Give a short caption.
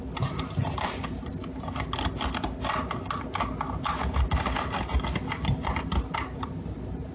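3D-printed PLA plastic parts clicking and tapping as the glued door catch is handled and pressed into place in the box.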